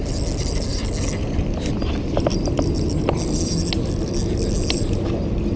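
Steady outdoor rumble and hiss, with a few light, sharp clicks in the middle as a fishing rod and reel are handled.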